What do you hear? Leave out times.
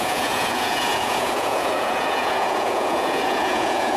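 Intercités night train of Corail coaches, hauled by BB 7280 electric locomotive, passing at speed: a steady loud rush of wheels on rail with clickety-clack over the joints and a held ringing tone from the wheels.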